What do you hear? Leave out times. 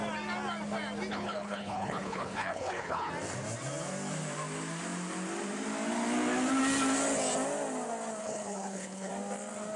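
Two small four-cylinder street cars, Honda Civics, held at steady high revs side by side at a drag-race start line.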